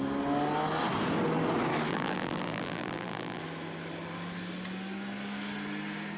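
An engine running: a steady hum that climbs slightly in pitch in the second half, over a surge of noise that peaks about a second in and then eases off.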